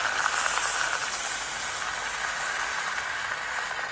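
Water poured from a steel tumbler onto lumps of jaggery in a steel saucepan, the thin stream trailing off within the first second or so, over a steady hiss that runs on after the pour stops.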